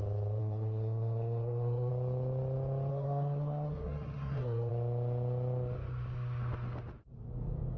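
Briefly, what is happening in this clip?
Toyota GR86's naturally aspirated 2.4-litre flat-four heard from inside the cabin, pulling hard through the gears: the engine note climbs under acceleration, drops sharply at each upshift, and eases down when the driver lifts off.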